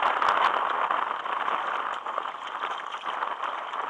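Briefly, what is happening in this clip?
Water sloshing and splashing against a kayak in shallow surf.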